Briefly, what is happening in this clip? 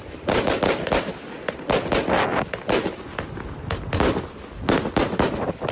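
Homemade firework fountain spewing a column of sparks.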